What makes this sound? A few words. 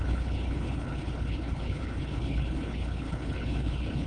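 power steering pump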